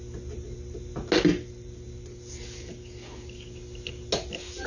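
Low, steady hum from a powered 1959 Admiral stereophonic AM/FM tube radio, broken by a loud pair of sharp clicks about one and a half seconds in and another click near the end as the tubes and front-panel controls are handled.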